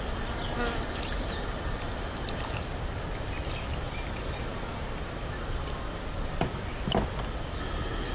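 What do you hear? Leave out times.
Hot water poured from a kettle into a cast-iron teapot.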